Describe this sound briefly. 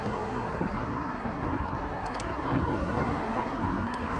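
City street traffic noise.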